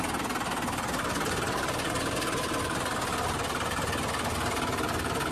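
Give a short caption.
Mahindra Yuvo 575 DI tractor's four-cylinder diesel engine idling steadily. The owner says its fan bearing has failed and the fan has begun to wobble.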